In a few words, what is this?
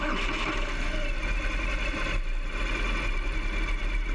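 motorcycle engine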